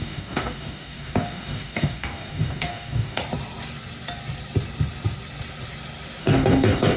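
Onion and garlic sizzling in bacon grease in an enamel pot, stirred with a wooden spatula that scrapes and clicks against the pot. Near the end comes a quick run of about six loud knocks.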